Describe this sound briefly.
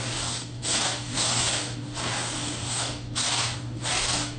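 Dry roasted oolong tea leaves hiss and rustle as they pour out of a large woven bamboo roasting basket onto a round tray.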